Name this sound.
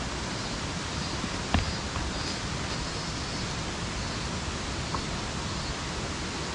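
stones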